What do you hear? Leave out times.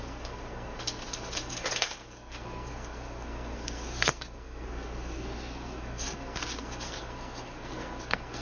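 Pokémon trading cards and their foil booster-pack wrapper being handled: scattered rustling, crinkling and card flicks.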